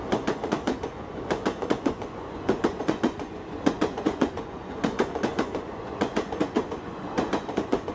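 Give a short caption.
WDM-3A ALCO diesel-electric locomotive sounding its multi-tone horn.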